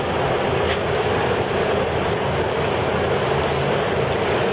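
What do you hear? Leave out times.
Steady, loud rushing of wind blowing across an indoor pool, with the water rippling under it.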